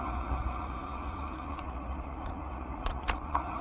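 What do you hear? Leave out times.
Steady low rumble of a ride along the road, with scattered sharp clicks and rattles.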